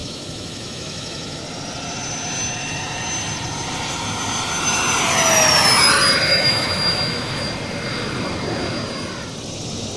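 Radio-controlled F4D Skyray model jet's 80mm electric ducted fan whining through a high-speed low pass: the whine grows louder, peaks about five and a half seconds in with a clear drop in pitch as the jet goes by, then fades away.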